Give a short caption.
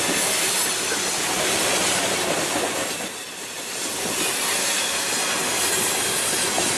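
Freight train's hopper cars rolling past on a curve.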